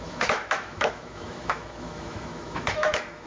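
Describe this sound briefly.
Air hockey puck being hit back and forth with mallets, several sharp clacks against the mallets and table rails, over a steady low hum.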